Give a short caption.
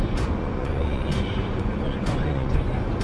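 Car cabin noise while driving: a steady low rumble of road and engine, with a few sharp ticks scattered through it.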